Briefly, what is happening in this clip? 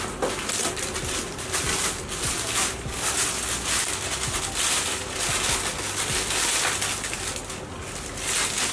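Packaging from a camera box being handled: a plastic sleeve and paper booklets rustling and crinkling in a run of quick crackles.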